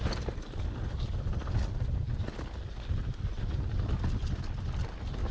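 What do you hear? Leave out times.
Wind buffeting the microphone of a camera on a mountain bike riding down a dirt singletrack, a steady low rumble, with irregular clattering knocks from the bike rattling over roots and rocks.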